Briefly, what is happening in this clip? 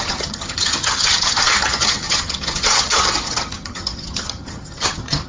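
Foil wrapper of a Topps Tier One baseball card pack crinkling as it is handled and opened by hand.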